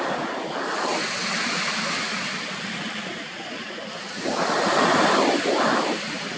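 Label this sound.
waves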